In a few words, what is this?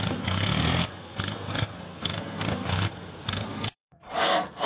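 engine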